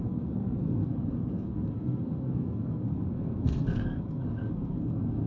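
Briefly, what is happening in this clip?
Road noise of a moving car heard from inside the cabin.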